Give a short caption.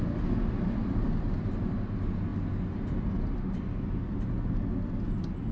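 Porsche sports car's engine and road noise heard from inside the cabin while being driven hard.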